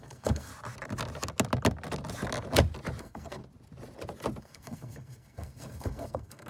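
Plastic inside door-handle bezel of a Chevy Silverado door panel being pushed up and popped out by hand: a quick run of sharp plastic clicks and scrapes for about three seconds, then quieter handling with a few scattered clicks.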